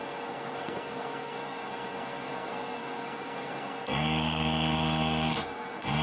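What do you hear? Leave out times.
Duratool ZD915 desoldering station's vacuum pump running in four bursts as the desoldering gun sucks molten solder from the board's joints.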